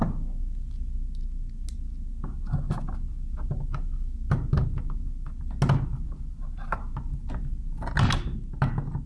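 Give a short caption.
Scattered clicks, taps and knocks of plastic and metal parts as an outlet extension box base is fitted over a wall receptacle and worked with a screwdriver.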